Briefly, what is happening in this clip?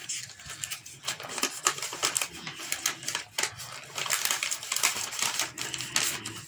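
A sheet of white paper being folded and creased by hand: irregular crinkling and rustling with many sharp little clicks as folds are pressed down.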